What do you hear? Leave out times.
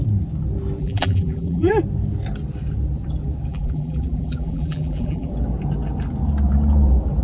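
Close-up chewing and crunching of a Cheesy Double Decker Taco, a soft tortilla wrapped around a hard taco shell, with many short crackles and clicks of mouth and wrapper.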